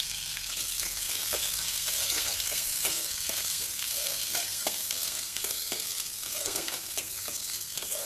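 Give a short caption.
Chopped onion sizzling in hot oil with cumin and mustard seeds in a kadhai.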